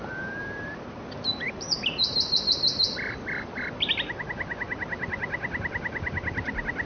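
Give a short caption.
Songbirds singing.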